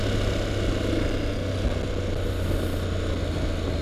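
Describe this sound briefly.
Honda NC750X's parallel-twin engine running while riding.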